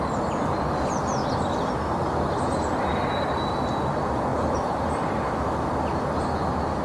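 Steady low outdoor background noise, with faint high chirps and short whistles of small birds scattered through it.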